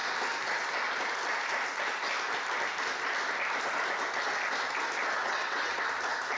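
Audience and panel applauding: dense, steady clapping that holds at one level throughout.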